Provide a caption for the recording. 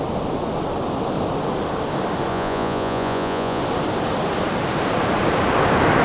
Soundscapes > Nature
waves - sandspit - 12.10.25
Choppy waves breaking on a sandy shore.
ocean, beach, sea